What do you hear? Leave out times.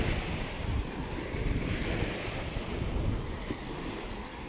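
Wind buffeting the microphone over the steady wash of small surf on a sandy beach.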